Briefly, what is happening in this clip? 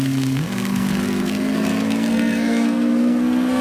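Historic rally car's engine revving hard on a gravel stage.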